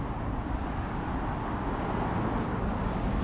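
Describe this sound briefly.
Steady road traffic: a continuous stream of vehicles, with several swelling up and fading as they pass close by.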